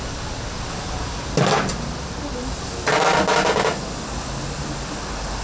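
Two short bursts of clattering of hard objects: a brief one, then about a second and a half later a longer rattling one lasting under a second, over a steady low hum.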